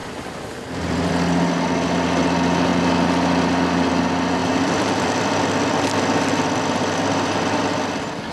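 Heavy log truck's diesel engine running at a steady pitch while driving, heard from inside the cab. It comes in about half a second in and dips briefly near the end.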